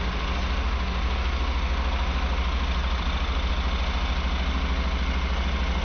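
Motorcycle engine idling steadily, an even low pulsing with no change in revs.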